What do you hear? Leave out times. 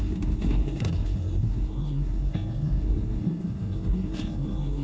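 Car interior noise of a car pulling away and driving: quiet and low while stopped.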